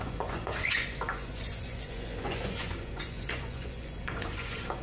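Hands tossing cornflour-coated raw potato sticks on a steel plate: faint, scattered clicks and taps of the sticks against each other and the metal.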